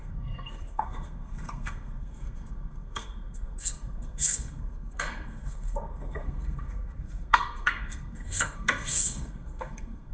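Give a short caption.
Sheets of thin card and paper being handled, folded and creased by hand: a series of short rustles and swishes.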